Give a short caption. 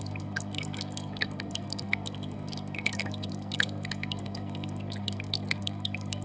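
Aquarium air bubbler making a constant stream of small bubbling pops over the steady low hum of a vibrating tank filter.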